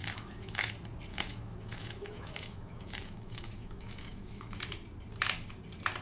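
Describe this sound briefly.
Irregular light clicks and clinks of a small glass spice jar against a steel mixing bowl as crushed black pepper is shaken in, with a few sharper knocks.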